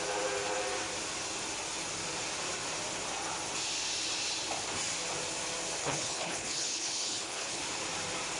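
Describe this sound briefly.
CNC profile machining center milling an aluminium profile: a steady cutting whine made of several held tones over a loud hiss from the coolant spray at the cutter.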